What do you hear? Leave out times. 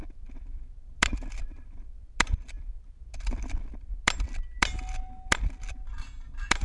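Benelli Supernova pump-action shotgun.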